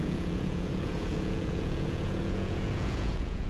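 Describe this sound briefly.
A Yamaha scooter's engine running while riding through traffic, its pitch rising and falling with the throttle, and other vehicles passing.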